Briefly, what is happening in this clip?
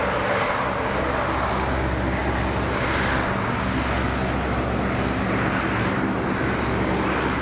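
C-130H Hercules taxiing on its four Allison T56 turboprop engines: a loud, steady propeller drone with several held tones over a low rumble.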